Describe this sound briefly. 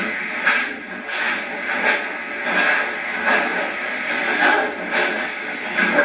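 Indistinct, muffled voices over a steady hiss, with scattered short knocks.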